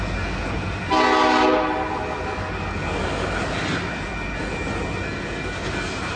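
Union Pacific freight train crawling past, its cars rolling on the rails with a steady low rumble. About a second in, the locomotive's horn gives one short chord blast that fades out within half a second.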